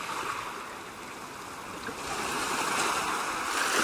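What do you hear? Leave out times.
Ocean waves washing onto a shore.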